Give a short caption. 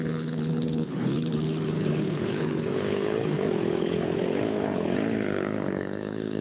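Quad (ATV) engines revving as they ride the dirt track, the pitch climbing and dropping with throttle and gear changes.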